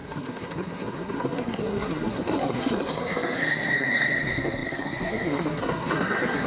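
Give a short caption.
Wooden roller coaster train running over its wooden track: a continuous rumble and rattle of the wheels, with a high, steady squeal from the wheels in two long stretches.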